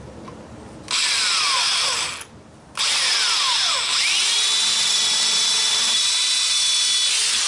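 Black & Decker drill boring a hole into a stucco wall: a short run, a brief stop, then a longer run of about four and a half seconds with a whine that rises and then holds steady, winding down near the end.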